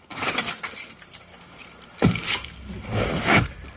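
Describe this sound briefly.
Keys jangling in several short bursts, mixed with knocks and rustles of movement.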